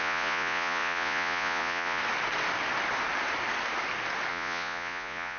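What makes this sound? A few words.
applause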